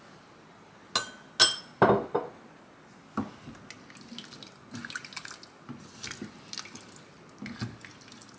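Silicone spoon stirring a chunky beef and vegetable stew in a pot: wet stirring with many small, irregular clicks, after a few sharp knocks in the first couple of seconds.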